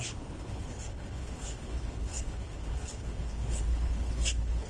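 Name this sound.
palette knife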